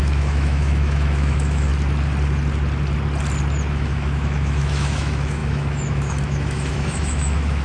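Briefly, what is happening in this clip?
Steady low motor drone, like an engine running unseen, with faint short high bird chirps now and then.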